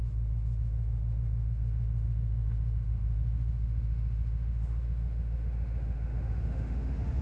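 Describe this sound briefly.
1980 Chevrolet K10 pickup's engine idling steadily.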